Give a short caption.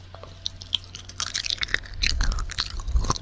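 Ear-licking ASMR mouth sounds: wet licks, smacks and tongue clicks.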